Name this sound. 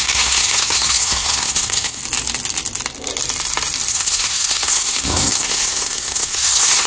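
frying steak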